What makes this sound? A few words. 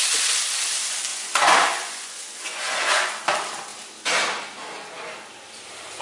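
cookware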